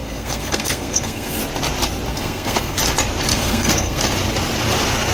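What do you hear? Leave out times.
Steel gears and gearbox shafts clinking against each other and the aluminium crankcase as they are fitted by hand into a Splendor Plus engine.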